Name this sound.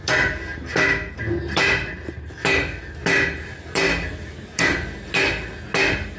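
hammer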